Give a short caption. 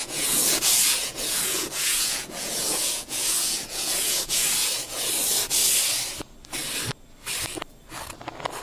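Chalk on a blackboard being rubbed off with an eraser, the sound played in reverse.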